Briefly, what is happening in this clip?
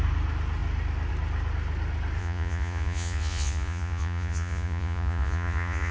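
Small red tractor's engine running steadily as it pulls a two-row corn planter across tilled soil.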